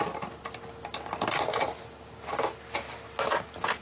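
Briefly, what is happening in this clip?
Hard 3D-printed plastic parts being handled on a workbench: scattered light clicks and taps.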